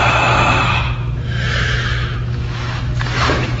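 A man breathing out hard through the pain of a foam-roller calf massage: a long exhale that fades over about a second and a half, then a second, shorter breath near the middle.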